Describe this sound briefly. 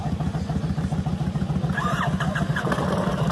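Several V-twin cruiser motorcycles idling with a steady, fast, lumpy exhaust pulse.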